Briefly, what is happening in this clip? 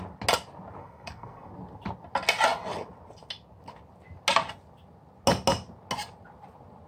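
Long metal spoon clinking and scraping irregularly against the sides of a metal pressure cooker pot while raw mutton, onions, tomatoes and spices are stirred together.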